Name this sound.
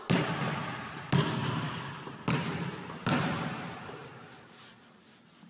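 basketball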